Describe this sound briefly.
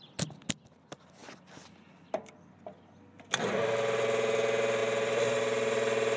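A few light clicks and handling knocks.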